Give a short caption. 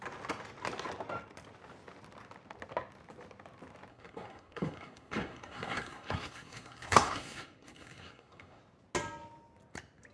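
Eggs being handled from a cardboard egg box and cracked into a stainless-steel stand-mixer bowl: irregular crinkling, clicking and tapping.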